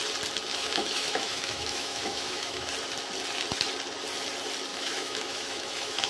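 Sliced onions sizzling steadily in hot oil on low to medium heat while a wooden spatula stirs them, scraping and tapping against the granite-coated pan, with one sharp tap about three and a half seconds in.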